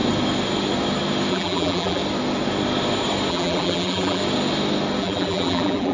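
Steady hum and whir of running machinery in a metalworking shop, a constant mechanical drone with a hiss over it.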